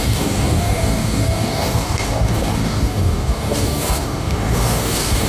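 Soaked bulgur being stirred with a wooden spoon in a hot, steaming pot: a faint sizzling hiss that comes and goes, with soft scraping, and one sharp click a little before halfway.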